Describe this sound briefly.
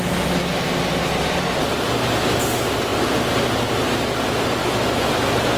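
Steady low engine drone on a ferry's vehicle deck.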